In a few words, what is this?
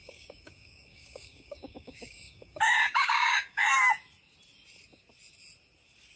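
rooster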